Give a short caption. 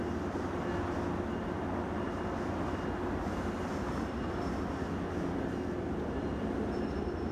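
Metrolink bilevel passenger coaches rolling past close by, with a steady rumble of steel wheels on the rails.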